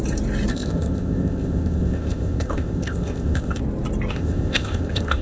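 Crunchy fried paneer momos being bitten into and chewed, with many short crisp crunches over a steady low hum.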